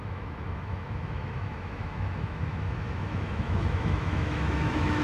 897e AB quiet train passing 16 15 22-02-27 MixPre-515
This is a stereo recording of a quiet modern train passing.
The recording position was below the tracks, as the tracks were on the embankment.
897e AB KRAKÓW quiet train passing 16_15 22-02-27 MixPre-515
modern-train, tracks, railroad, train, quiet-train